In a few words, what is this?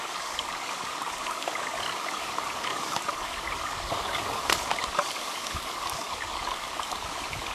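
noise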